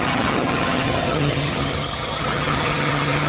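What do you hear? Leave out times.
Isuzu Elf dump truck's engine running and raised in revs to drive the hydraulics that slide and tilt the self-loader bed.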